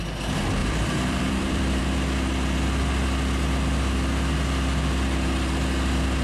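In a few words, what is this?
combine harvester engine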